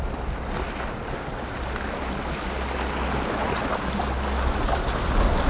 瑞芳區南雅奇岩, New Taipei City - In the rocky coast
In the rocky coast, Sound wave
Sony PCM D50
Ruifang District, 北部濱海公路